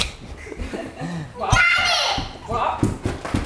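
A toddler's high-pitched vocalising about halfway through, among a few sharp slaps and knocks.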